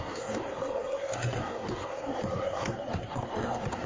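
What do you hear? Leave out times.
Typing on a computer keyboard.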